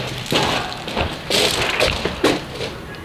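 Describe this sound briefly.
Scattered sharp taps and thuds at an irregular pace.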